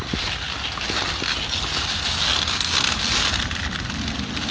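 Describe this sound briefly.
Rustling and crackling of large kohlrabi leaves and dry leaf mulch as the plant is handled and pulled up, with scattered clicks and knocks from handling.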